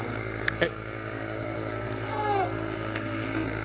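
Electric nebulizer compressor running with a steady hum, used as an air pump to blow air through its tube into an inflatable paddling pool.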